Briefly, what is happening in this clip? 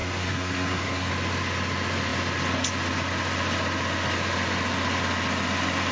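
Diesel engine of a heavy road-construction machine running steadily, with a constant low hum.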